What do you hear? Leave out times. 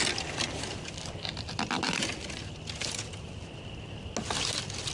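Long-handled loppers cutting thin woody stems.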